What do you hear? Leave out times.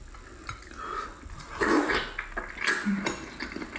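Close-up eating sounds: wet chewing, sucking and lip-smacking on chicken feet in a spicy sauce, with many sharp mouth clicks.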